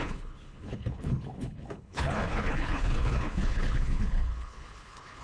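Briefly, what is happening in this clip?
1968 Dodge Charger's 383 V8 being started cold.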